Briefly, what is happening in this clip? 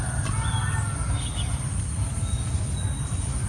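Outdoor ambience.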